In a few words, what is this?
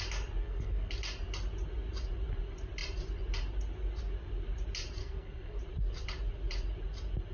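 budgie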